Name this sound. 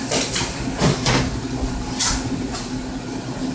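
handling noise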